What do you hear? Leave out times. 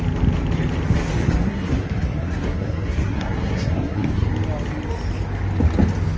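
A large motor yacht's diesel engines running at idle, a steady low hum, with indistinct voices in the background.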